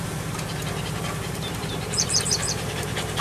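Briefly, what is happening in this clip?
A dog panting close by, over the low steady hum of a car rolling slowly.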